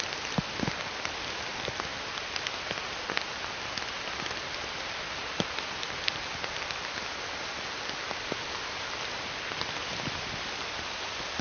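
Steady rain falling through the forest canopy and on wet ground, with scattered single drops ticking sharply close by.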